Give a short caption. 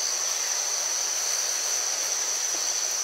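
A steady, high-pitched chorus of insects, droning without a break.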